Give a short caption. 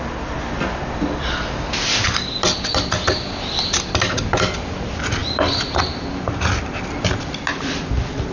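Wooden chopsticks clicking and tapping against a ceramic dish while handling syrup-soaked yakgwa.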